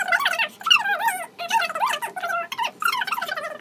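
Fast-forwarded speech: a woman's voice talking rapidly, pitched up to a high, squeaky chipmunk chatter.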